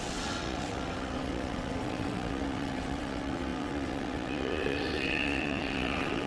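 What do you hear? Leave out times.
New York City subway train running slowly out of the station with a steady drone and low rumble.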